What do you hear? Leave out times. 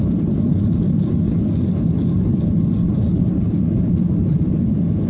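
Cabin noise of a Boeing 737-800 on its takeoff run: a loud, steady roar from the CFM56-7B engines at takeoff thrust, heard through the cabin wall.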